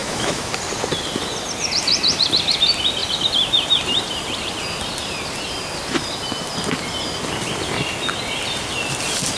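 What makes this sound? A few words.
songbird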